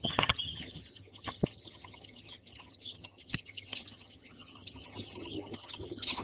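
A pad rubbed back and forth by hand over a steel cleaver blade, hand-polishing the metal: a scratchy rubbing with a few sharp ticks.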